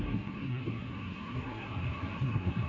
Portbou, Girona, España - Olas por un tubo
Olas del mar y viento grabado por un micro de contacto.